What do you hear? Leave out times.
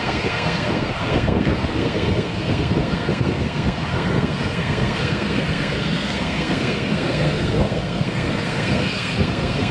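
Airbus A319's twin jet engines at taxi power as the airliner rolls by, a steady whine over a low rumble.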